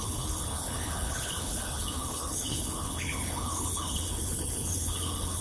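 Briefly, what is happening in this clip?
Rural morning ambience.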